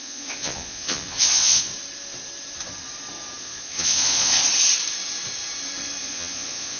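Willemin Macodel W 408 B machining center working: a few sharp clicks, then two loud bursts of hiss, a short one about one and a half seconds in and a longer one at about four seconds, over a steady faint machine hum.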